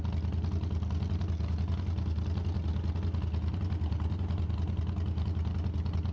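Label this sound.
car engine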